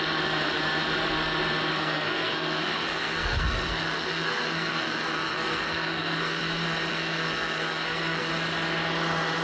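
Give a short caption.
Hamilton Beach countertop blender switched on and running at a steady pitch, blending frozen berries, greens and liquid into a smoothie.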